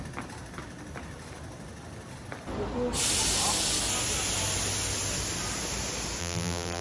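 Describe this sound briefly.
Fairly quiet background with a few sharp clicks.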